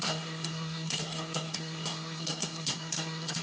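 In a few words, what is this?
keyboard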